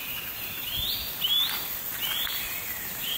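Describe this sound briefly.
A songbird calling faintly.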